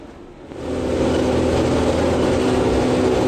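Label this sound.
motorcycle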